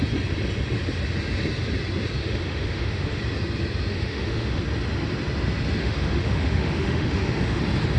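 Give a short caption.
Freight cars of a CSX train rolling past: a steady rumble of steel wheels on the rails, with clickety-clack as the trucks cross the rail joints.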